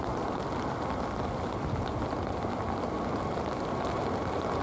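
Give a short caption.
Rain pattering, with small drop ticks, over the steady rushing noise of an Airbus A321's jet engines at take-off power on a wet runway.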